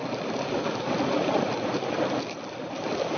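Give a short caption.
Steady rush of wind buffeting the microphone as a road bike rides at speed, mixed with tyre noise on asphalt.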